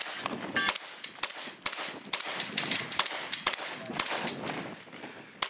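Semi-automatic Benelli M2 shotgun fired in a fast string, about two shots a second with one short pause, the steel targets ringing after several hits.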